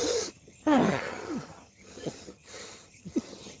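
A person's voice crying out in short, wailing cries. The loudest, about a second in, falls steeply in pitch, and a short rising cry comes near the end.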